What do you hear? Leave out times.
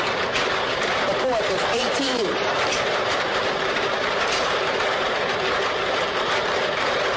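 Lottery ball-draw machine mixing its numbered balls: a steady rushing noise with the balls clattering continuously against the chamber.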